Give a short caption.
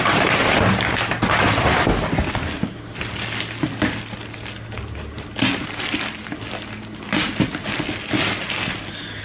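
Shoe packaging being handled: a cardboard shoebox and its paper wrapping rustle and crinkle, with scattered knocks and thuds of the box lid and box being moved.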